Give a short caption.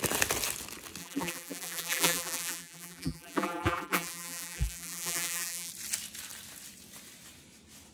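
Clear plastic shrink-wrap being torn and peeled off a cardboard box, crinkling in bursts.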